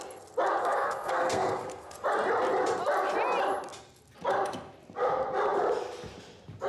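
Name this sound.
dog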